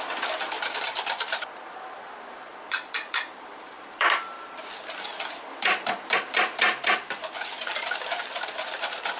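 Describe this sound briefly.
Wire balloon whisk beating butter and granulated sugar in a glass bowl.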